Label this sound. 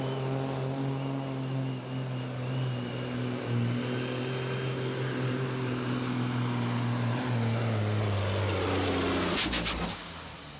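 truck engine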